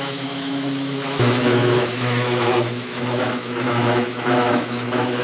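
Pressure washer running, its motor-driven pump humming under the hiss of a high-pressure water jet blasting loosened paint and rust off the bare steel of a chemically dipped 1966 Chevrolet Chevelle body. The sound changes abruptly about a second in.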